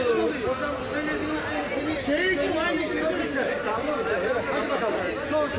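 Several people talking over one another in a group: overlapping chatter.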